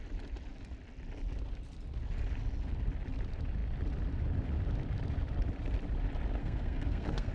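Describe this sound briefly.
Mountain bike riding over a rough dirt and rock trail: wind rumbling on the camera microphone, with frequent rattles and knocks from the bike.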